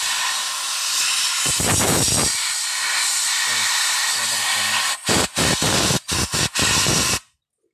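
A pressurised jet hissing steadily onto a Honda scooter's ACG starter stator to blow off the dirt and dust clogging it. It breaks into about six short bursts near the end and then stops.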